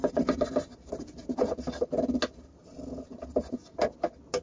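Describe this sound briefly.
Paintbrush bristles scrubbing over wooden boards in irregular bursts of strokes, with scattered light clicks and taps between them.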